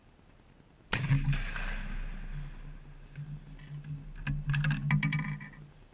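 A .50 BMG rifle fires a single spotter-tracer round: one very loud shot about a second in, with a long fading echo. From about four and a half seconds in come a run of sharp metallic clicks and clatter, typical of the bolt being worked to eject the spent case.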